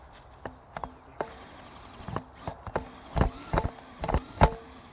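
Irregular sharp knocks and clacks, sparse at first and then louder and closer together from about two seconds in, the loudest near the end. These fit a scale RC crawler truck's tyres and chassis banging over rocks and roots as it climbs an obstacle.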